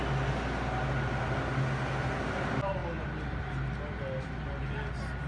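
A bus engine idling with people talking over it. About halfway through it cuts to a quieter open-air sound with faint voices.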